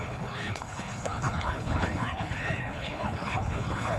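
A pitched softball smacking once into the catcher's mitt, sharp and short, about a second in, over players' voices calling out across the field.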